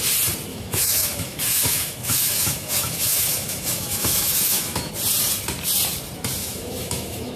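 Rhythmic hand scraping strokes, roughly two a second, each a short hiss.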